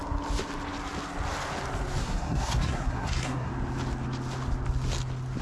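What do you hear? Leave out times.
Footsteps crunching through dry grass and dirt while walking up a slope, irregular and close to the microphone.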